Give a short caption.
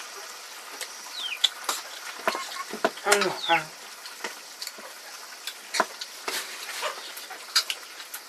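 Metal spoon clinking and scraping on a steel plate during eating, in scattered sharp clicks. Short descending bird chirps and clucks come through it.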